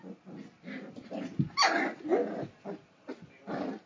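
Puppies play-fighting, with a string of small growls and one loud, high yap about two seconds in.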